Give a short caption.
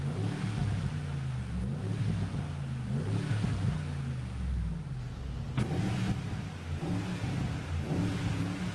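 Mercedes-AMG G63's twin-turbo V8 revved again and again through its side exhaust, each blip rising and falling in pitch, with a few sharp cracks between blips. The exhaust has its particulate filters deleted and Akrapovic front link pipes fitted.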